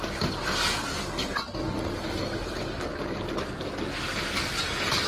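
Starch-thickened sauce simmering and bubbling in a steel wok, with a couple of sharp clinks of a steel ladle against the pan.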